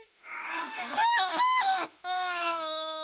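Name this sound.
electric flyswatter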